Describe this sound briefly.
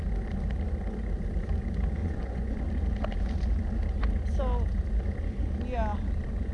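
Steady, heavy low rumble of wind and road noise on a trike-mounted GoPro's built-in microphone while riding a recumbent trike, with a woman's voice faintly heard now and then under it.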